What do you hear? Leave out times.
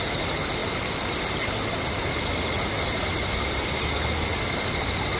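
A steady chorus of night insects: several continuous high-pitched trills at different pitches over a faint hiss.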